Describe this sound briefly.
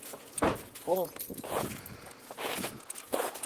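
Siberian husky jumping out of a car and setting off on a leash: a run of footsteps, rustles and jangling of harness and leash hardware.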